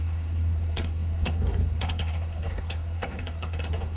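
Typing on a computer keyboard: a run of irregularly spaced keystrokes, entering a login name and password, over a steady low hum.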